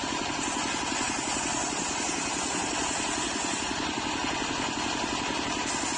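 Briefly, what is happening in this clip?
Large belt-driven circular saw blade ripping a teak log lengthwise, powered by a stationary engine running steadily. The high sound of the cut changes several times as the blade works through the wood.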